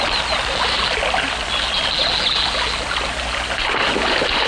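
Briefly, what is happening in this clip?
Water splashing and sloshing, with scattered small knocks.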